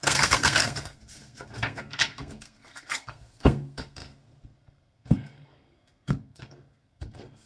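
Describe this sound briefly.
A deck of tarot cards being shuffled by hand.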